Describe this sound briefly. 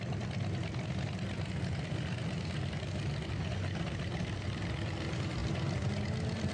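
Custom hot rod's engine idling steadily with a deep rumble through open side-exit exhaust headers.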